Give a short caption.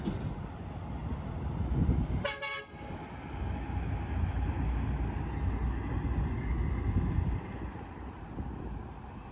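Heavy highway traffic with big trucks passing.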